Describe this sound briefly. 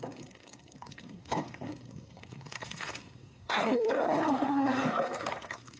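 Thick curry sloshing as it is stirred and scooped with a long ladle in a large cooking pot.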